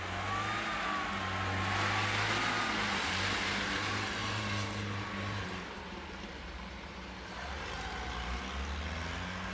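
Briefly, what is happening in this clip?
Engines of a Lada Niva and UAZ off-roaders revving as they drive through snow and mud, the engine note rising and falling again and again.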